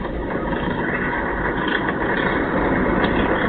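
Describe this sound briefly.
A road vehicle approaching, its engine and tyre noise growing steadily louder.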